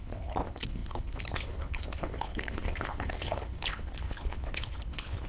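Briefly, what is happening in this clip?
A person chewing and biting food close to the microphone, with many sharp, irregular crunches, over a low steady hum.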